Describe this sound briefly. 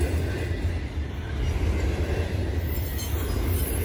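A train rolling past close by.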